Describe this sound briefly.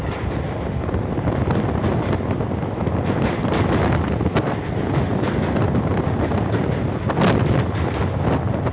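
Passenger train running at speed over a river bridge, heard from an open coach doorway: a loud, steady rumble of wheels on the rails.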